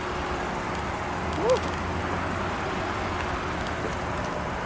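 Steady outdoor background noise of a parking lot, with one short squeak that rises and falls in pitch about one and a half seconds in.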